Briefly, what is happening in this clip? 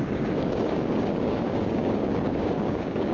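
Wind blowing over the microphone.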